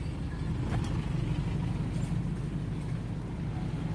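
Steady low rumble of street traffic, with a short click about a second in.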